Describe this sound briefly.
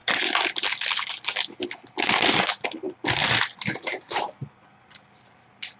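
Foil wrapper of a Prizm trading-card pack crinkling in a run of irregular crackles as it is torn open by hand.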